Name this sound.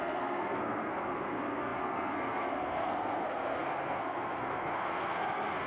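jet engine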